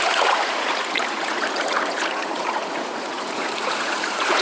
Soundscapes > Nature
Waves Lapping On The Shore
Waves lapping at the edge of the sea. Recorded on a phone.